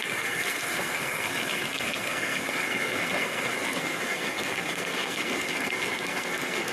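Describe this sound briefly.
Model railway locomotives running on the layout: small electric motors whirring and wheels clicking and rattling over the track, steady throughout.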